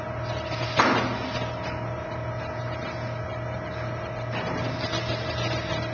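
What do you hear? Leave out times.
ROPS test rig running with a steady hum while the steel cab is loaded, broken by sharp bangs from the loaded structure.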